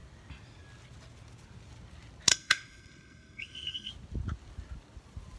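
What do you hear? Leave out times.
A person calling a puppy with short whistles and sharp clicks.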